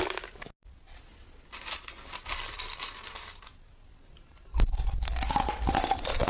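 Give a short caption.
Hard ice being bitten and chewed close to the mouth.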